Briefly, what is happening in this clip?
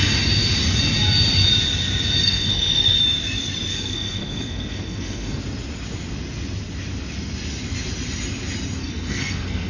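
Freight train's autorack and double-stack container cars rolling past on a curve with a steady low rumble.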